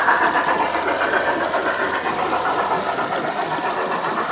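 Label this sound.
model locomotive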